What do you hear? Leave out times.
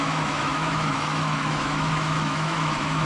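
Electric blender running steadily at full speed, whirring as it blends chopped fresh coconut with water into coconut milk.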